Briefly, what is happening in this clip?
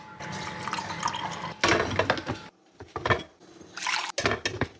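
Black+Decker grind-and-brew coffee maker brewing: water gurgling and dripping, with scattered clicks and knocks.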